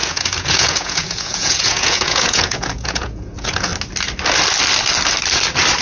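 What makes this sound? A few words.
plastic film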